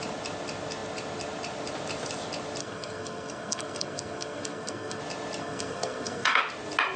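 Steady, even ticking of a clock beside a backgammon board. About six seconds in come a few sharp clicks as the player finishes the move with the checkers and reaches for the game clock.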